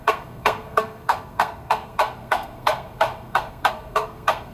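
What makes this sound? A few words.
tapping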